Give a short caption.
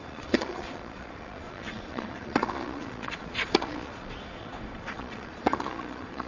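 Tennis ball struck back and forth in a rally on a clay court.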